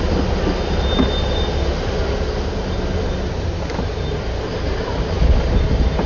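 Steady low rumble of a moving vehicle, with a light knock about half a second in and another near the end.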